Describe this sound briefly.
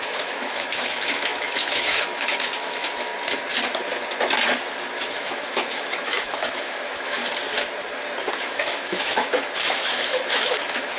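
Cardboard packaging being handled and opened: faint rustling and scraping with scattered sharp clicks.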